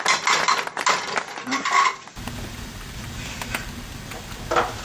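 Cookware clattering on an electric stovetop: a quick run of knocks and clicks of a pot and pan being handled. This gives way about two seconds in to a steady low hum with a few faint clicks.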